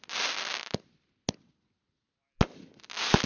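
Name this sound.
firework cake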